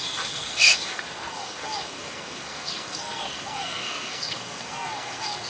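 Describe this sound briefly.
Birds calling outdoors.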